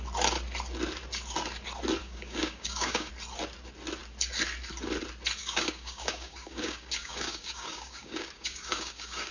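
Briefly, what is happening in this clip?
A person biting and chewing chunks of hard ice.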